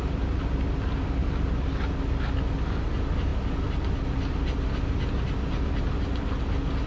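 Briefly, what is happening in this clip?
Electric pet clippers running steadily over a low mechanical rumble while a Bichon Frise is clipped.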